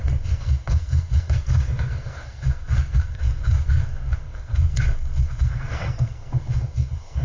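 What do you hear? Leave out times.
A stiff paintbrush scrubbing and flicking over 1/16 scale plastic tank track links while dry-brushing.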